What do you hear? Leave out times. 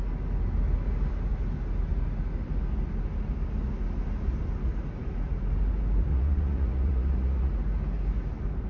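Steady low rumble of a car driving along a paved street, mostly road and tyre noise.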